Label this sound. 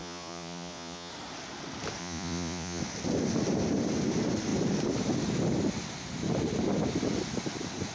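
thunder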